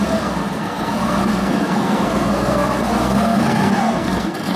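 A 1930s Alfa Romeo roadster's engine running as the car rolls slowly in. The engine swells briefly a little past three seconds in, then drops off sharply at about four seconds.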